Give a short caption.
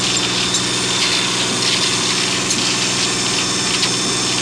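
A fishing boat's engine running steadily under way, a low hum over the rushing hiss of the water along the hull.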